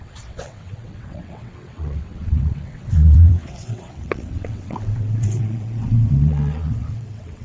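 Off-road 4x4's engine revving in deep surges, loudest about three seconds in, then held at a steadier rev for a couple of seconds near the end.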